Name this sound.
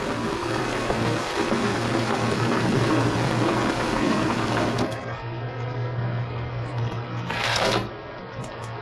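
tap water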